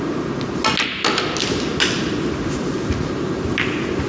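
Snooker shot on the black: a sharp click of the cue tip on the cue ball, then a crisp clack of the cue ball hitting the black, followed by softer knocks as the black drops into the pocket. One more lone click comes near the end.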